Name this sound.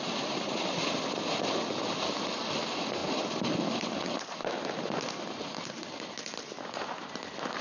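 fireworks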